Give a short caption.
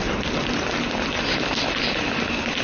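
Steady tropical rain falling on rainforest foliage.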